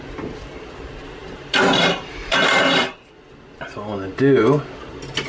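Pan and metal utensils clattering twice in quick succession, about one and a half seconds in, as a roast is taken out of its pan onto a cutting board.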